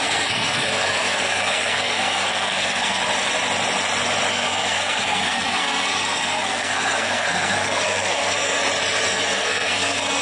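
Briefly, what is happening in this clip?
Toyota Veloz's 1.5-litre four-cylinder engine running steadily, heard up close in the open engine bay. The owner is chasing a metallic knocking noise that he traces to the belt's auto-tensioner and pulley, and that the dealer called fuel knock.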